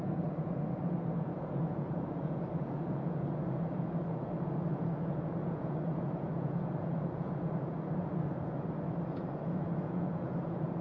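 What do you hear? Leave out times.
Steady cabin noise inside a Boeing 737 airliner in flight on descent: the even rush of engines and airflow over a low hum, unchanging.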